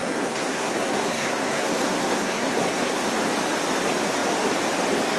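Waterfall pouring over rocks: a steady, even rush of falling water.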